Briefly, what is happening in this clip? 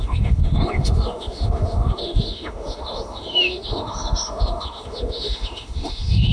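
Chicks peeping with many short, high, downward-sliding peeps while the mother hen clucks softly, over a low rumbling noise on the microphone.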